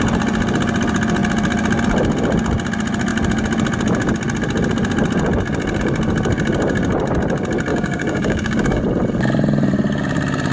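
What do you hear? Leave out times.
Single-cylinder diesel engine of a Kubota two-wheel walking tractor running steadily under load as it pulls a loaded rice trailer through mud, with a few brief rises in engine speed.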